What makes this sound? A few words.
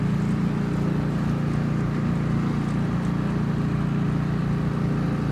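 lawn mower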